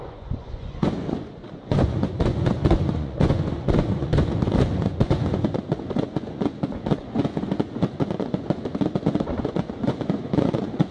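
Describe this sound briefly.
Aerial fireworks display.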